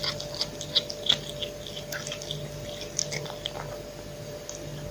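Tabby kitten chewing and crunching food, a string of faint, quick, irregular clicks that thin out after about four seconds, over a steady faint hum.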